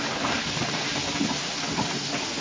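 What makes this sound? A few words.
frying oil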